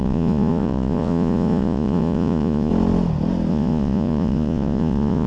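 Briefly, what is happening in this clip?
Dirt bike engine running under throttle while riding a dirt trail.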